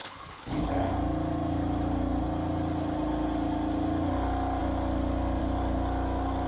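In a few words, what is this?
car engine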